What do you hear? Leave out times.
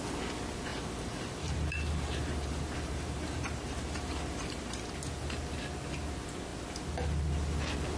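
Crisp crackling and crunching of a baked tart shell filled with imitation crab salad as it is handled and bitten, with a few sharp clicks.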